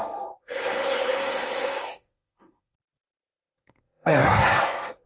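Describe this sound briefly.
A man breathing hard under exertion through the last reps of a cable lat-pulldown set, near failure. Sharp gasps and exhales come first.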